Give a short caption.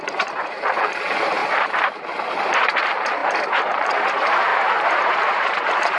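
Alpine coaster sled running down its tubular steel rails, wheels rattling and clicking.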